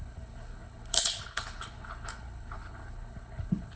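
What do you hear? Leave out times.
A plastic water bottle being handled and its screw cap twisted open: plastic crackling and a few sharp clicks.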